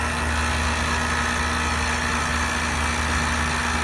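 Electric vacuum pump running steadily with a constant low hum, pulling vacuum on a milking-system pulse tank; a loose drain cap is leaking, so the vacuum is slow to build.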